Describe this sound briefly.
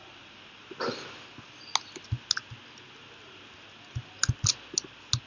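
Typing on a computer keyboard: irregular single keystrokes and short clusters of sharp clicks.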